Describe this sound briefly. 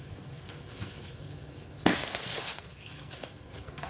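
Hard plastic food containers knocking and rustling as they are handled on the shelves of an open upright freezer: scattered clicks and knocks.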